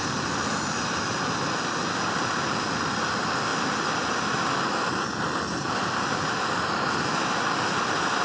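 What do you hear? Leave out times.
Songbirds singing, many quick chirps, over a light low rumble.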